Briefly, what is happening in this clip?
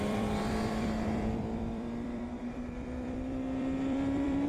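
Suzuki Bandit 600 N's inline-four engine under way.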